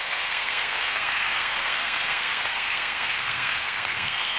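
Arena crowd applauding a well-won point in a table tennis match, a steady, dense clapping that swells up just before and holds loud.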